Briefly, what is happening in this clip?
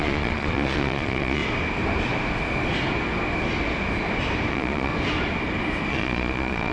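Metro train standing at a station platform.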